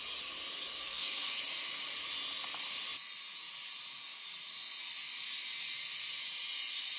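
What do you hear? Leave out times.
Steady high-pitched insect chorus over a constant hiss.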